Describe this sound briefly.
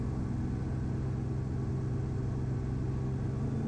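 Gyroplane's engine and pusher propeller droning steadily, heard from inside the enclosed cockpit during approach and landing.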